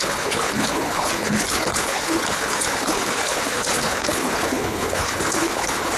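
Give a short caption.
Close-miked eating sounds: scattered sharp wet clicks and smacks from chewing and from fingers mixing rice and curry on a steel plate, over a steady hiss.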